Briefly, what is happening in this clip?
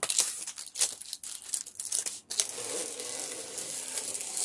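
Clear plastic protective film being peeled off a flat-screen TV, crinkling and tearing in irregular bursts.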